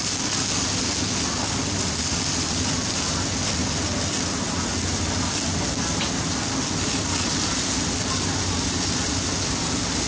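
Chicken, eggplant and winter melon curry cooking in a steel wok, a steady, even sizzle and bubble.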